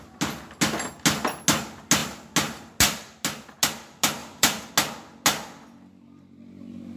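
A run of about fourteen sharp, even knocks, two to three a second, as the top of a handheld electric drill's chuck is struck repeatedly by hand. The knocking stops about two thirds of the way through, and a low steady motor hum fades in near the end.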